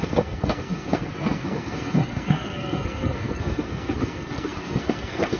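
Steam-hauled train, with GWR Small Prairie tank engine 5542 at its head, running along the line: a steady rumble of wheels on rail with irregular clattering knocks, heard from an open carriage window.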